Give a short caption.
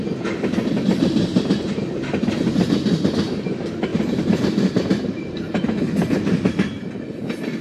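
Freight train of tank cars rolling slowly past.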